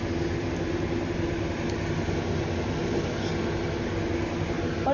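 Lauki (bottle gourd) koftas deep-frying in hot oil in a kadhai, a steady sizzle.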